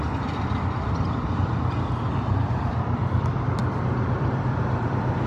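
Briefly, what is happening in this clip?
Street traffic.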